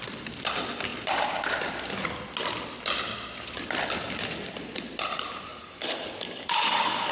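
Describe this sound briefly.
Pickleball paddles hitting a plastic pickleball during rallies: about a dozen sharp pocks at irregular intervals.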